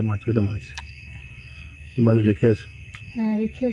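Night insects singing: a steady high trill with a short chirp repeating about three times a second, carrying on under a few short bursts of a voice.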